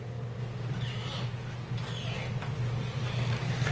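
Courtroom room tone: a steady low electrical hum, with a few faint rustles as a man sits down at a table strewn with papers.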